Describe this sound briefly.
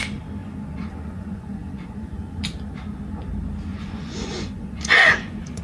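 Carlton London Muse perfume spray bottle in use.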